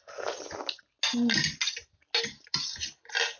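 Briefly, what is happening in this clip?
People slurping and chewing instant ramen noodles noisily, with forks scraping and clinking on plates. There are many short, sharp mouth and cutlery sounds in quick succession.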